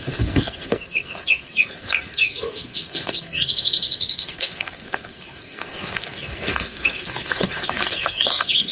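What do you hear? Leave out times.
Birds singing and calling: runs of short chirps and sweeping notes.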